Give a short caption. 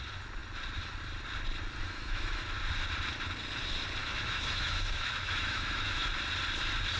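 Honda XR600 enduro motorcycle on the move, its single-cylinder four-stroke engine running steadily under wind buffeting on the microphone.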